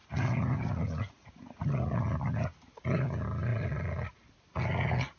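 A dog growling in four long, rough stretches with short pauses between, a play growl while tugging on a toy held by the handler.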